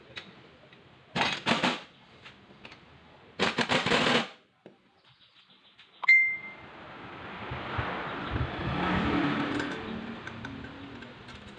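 Metal tools and strut parts being handled: two short bursts of rapid metallic rattling about one and a half and three and a half seconds in, a sharp metal clink near the middle, then softer scraping and handling noise.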